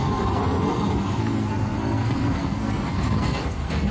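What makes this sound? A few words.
pickup truck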